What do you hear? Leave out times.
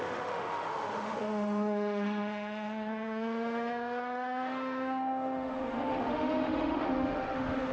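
Lotus Exige 410 Sport's supercharged V6 revving hard through the gears at racing speed: the engine pitch climbs through each gear and drops sharply at each upshift, with falling sweeps as the car passes by and slows for corners.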